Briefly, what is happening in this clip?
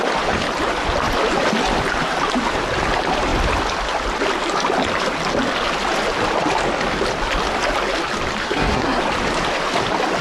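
Lake water lapping and splashing gently, a steady wash of small irregular splashes.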